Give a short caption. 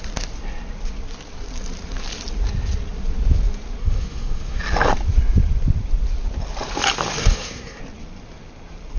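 Stones being shifted and set by hand into a firepit ring: scattered knocks of rock on rock, with a few short scrapes.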